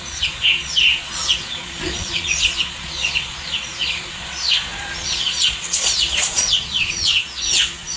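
Small birds chirping and twittering: a busy run of short, falling chirps, several a second.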